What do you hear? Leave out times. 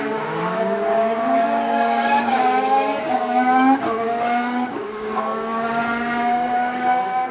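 Several 2016 Formula 1 cars' 1.6-litre V6 turbo-hybrid engines running at once, their overlapping notes rising through the revs and dropping at each gear change.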